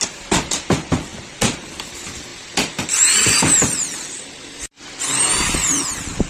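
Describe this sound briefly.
Power drill run in four short bursts, each spinning up and winding down, as in driving screws, between sharp clicks and knocks of parts being handled.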